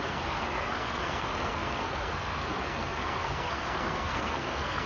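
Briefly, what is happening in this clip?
Steady rush of fast, rough river water.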